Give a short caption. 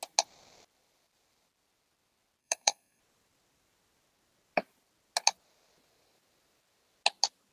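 Computer mouse clicking.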